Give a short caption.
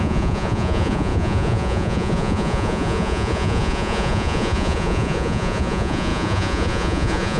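Cage kart's small engine running hard at racing speed, picked up by a camera mounted on the kart, under a steady rush of wind and road noise; the engine's pitch dips and rises a little through the corners.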